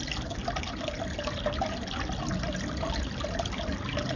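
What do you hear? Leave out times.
Steady trickling and bubbling of aquarium water, as circulating water splashes at the surface, with a constant crackle and a faint wavering tone.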